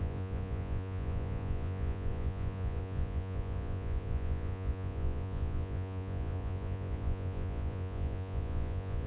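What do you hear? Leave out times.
Heavy diesel engine running steadily as a John Deere crawler dozer tows a stuck pickup through mud, with a deep continuous rumble and a steady mid-pitched whine.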